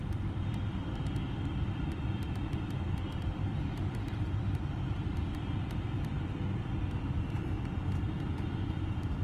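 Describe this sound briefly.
Steady cabin rumble of a Boeing 777-300ER on approach, its GE90 engines and the airflow heard from a window seat over the wing. A faint engine tone wavers slightly in pitch over the low roar.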